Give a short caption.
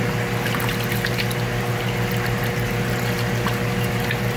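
Steady low hum of fish-room water pumps, with faint splashing and trickling as a hand moves in a plastic tub of shallow water.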